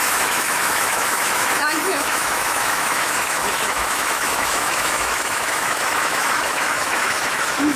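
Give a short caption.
A large outdoor crowd applauding steadily for a long stretch, with a few faint shouts mixed in.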